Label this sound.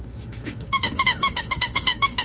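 squeaky toy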